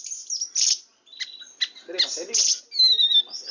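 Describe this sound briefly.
Caged siri-siri bird singing fast and full: bursts of sharp, high chirps and whistled notes fired in quick succession.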